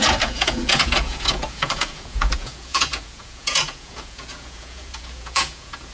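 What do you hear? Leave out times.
Scattered light metallic clicks and taps of a screwdriver and wire in a breaker panel, as the hot wire is worked and secured in the breaker's screw lug.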